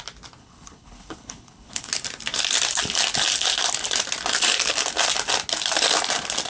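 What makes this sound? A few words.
foil wrapper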